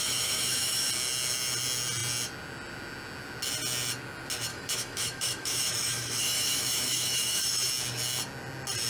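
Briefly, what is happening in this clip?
Electrical buzzing with hiss from ultrasonic test equipment on a lab bench.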